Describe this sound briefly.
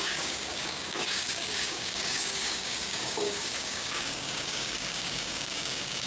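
Sauce-coated chicken strips, peppers and onions sizzling in a non-stick wok as a wooden spatula stirs and tosses them.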